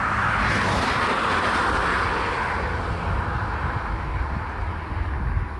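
A road vehicle drives past close by: a swell of tyre and engine noise that peaks about half a second in and fades over the next few seconds, over a low wind rumble on the microphone.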